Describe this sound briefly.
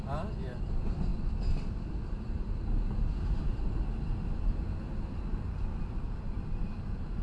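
Road and wind noise inside a moving car, growing louder as it speeds up, mixed with the rumble of a freight train running alongside.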